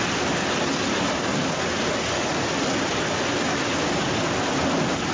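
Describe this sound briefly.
Heavy rain falling, a loud, steady, dense hiss without a break.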